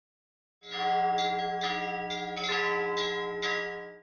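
Church bells ringing: after about a second of silence, a quick run of about seven bell strikes, roughly two a second, sounding over a deep, held bell tone.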